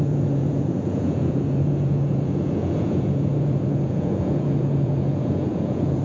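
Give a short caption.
A steady engine drone with a strong low hum over a wide rumble.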